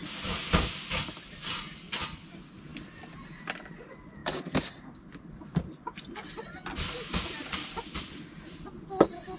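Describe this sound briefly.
Wood fire crackling and popping under an iron griddle, with a soft hiss and the clink of a cup against a metal pot.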